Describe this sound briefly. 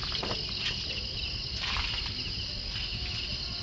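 Insects chirring steadily in a dense chorus at two high pitches.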